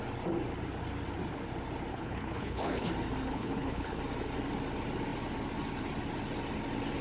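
Tow truck engine running steadily while its wheel-lift holds the chassis dyno, with a short knock about half a second in and the running getting a little louder about two and a half seconds in.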